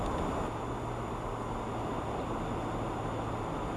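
Steady road noise of a car driving, heard from inside the cabin: a low engine and tyre hum with an even rush of noise above it.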